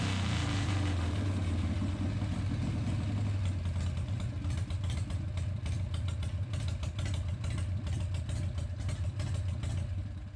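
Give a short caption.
1978 Harley-Davidson Shovelhead V-twin running on its freshly rebuilt S&S Super E carburetor on a test fire.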